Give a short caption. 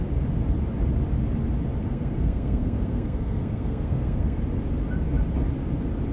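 Running sound inside a JR 115-series electric train's motor car as it pulls away from a station: the traction motor hum and wheel rumble grow steadily louder as the train accelerates.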